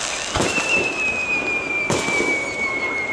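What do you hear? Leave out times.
Aerial firework shells bursting.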